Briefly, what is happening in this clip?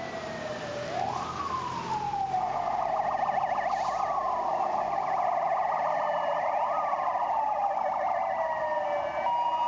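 Several police sirens sounding together as escort vehicles pass: overlapping rising and falling wails.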